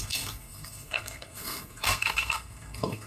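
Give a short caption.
Plastic battery compartment cover of a Star Master star projector being prised open with a small tool: a run of small plastic clicks and scrapes.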